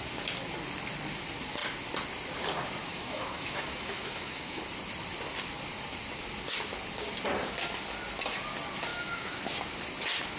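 Insects chirring steadily in the background, a continuous high-pitched trill, with a few sharp clicks scattered through it.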